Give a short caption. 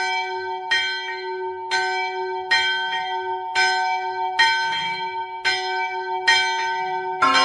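Church bells ringing in quick repeated strikes, each stroke leaving a steady hum.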